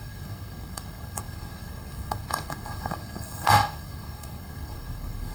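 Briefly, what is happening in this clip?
Light clicks and taps as a raised black letter is handled and pressed onto a number plate in a lettering jig.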